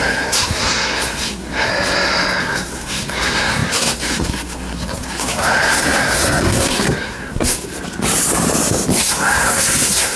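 Vinyl seat cover rubbing and squeaking as it is stretched and worked down over a foam seat cushion, in repeated scraping strokes.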